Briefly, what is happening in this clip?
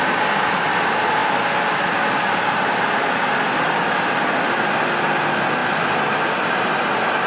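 Porsche 718 Boxster S running with its rear wheel spinning on a chassis dynamometer's rollers: a steady whine that slowly drops in pitch and fades a little, with no revving.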